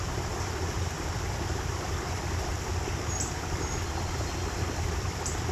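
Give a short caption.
Steady rush of flowing water from the aviary's stream, with a few brief, high bird chirps scattered through it.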